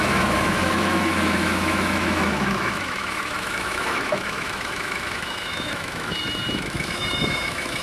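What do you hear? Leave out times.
Diesel engine of an XCMG FD30T 3-ton forklift running steadily as the truck works a load.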